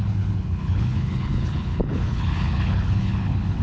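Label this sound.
ATV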